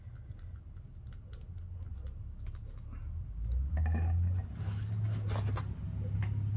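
Scattered light clicks and clinks of metal casting tools as molten copper is poured from a crucible into a coin mold. A low steady rumble underneath grows much louder about three and a half seconds in.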